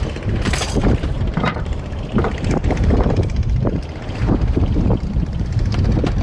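A fishing boat's diesel engine running steadily, with frequent short knocks and clatter on top.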